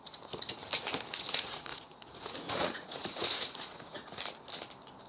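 Biscuit packaging being handled and put away: plastic wrapping and the cardboard biscuit box rustling and crinkling in irregular crackles.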